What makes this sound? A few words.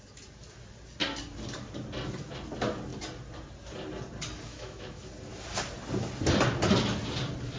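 metal parts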